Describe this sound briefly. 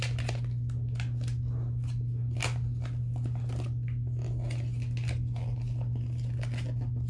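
Small plastic toy wrapper being crinkled and torn open by hand in irregular crackles.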